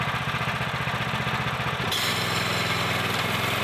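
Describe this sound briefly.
Woodland Mills HM126 bandsaw sawmill running, its gas engine at steady speed while the band blade saws through a log.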